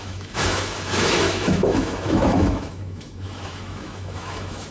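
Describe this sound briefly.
Cookware being unpacked from a cardboard box.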